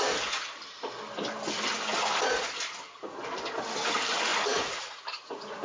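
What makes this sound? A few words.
washing machine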